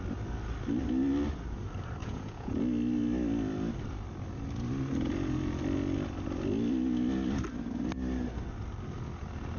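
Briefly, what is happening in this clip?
Dirt bike engine heard from on the bike, revving up and down in repeated short bursts of throttle with brief let-offs between them.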